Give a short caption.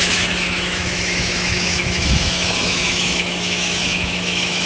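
Pressure washer running with a foam cannon spraying onto an RV panel: a steady spray hiss over a constant hum from the washer.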